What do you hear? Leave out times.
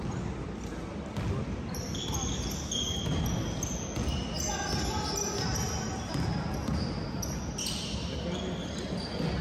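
Basketball game on a hardwood gym court: sneakers squeaking over and over, the ball bouncing, and players' and spectators' voices calling out.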